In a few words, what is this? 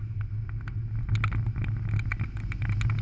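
car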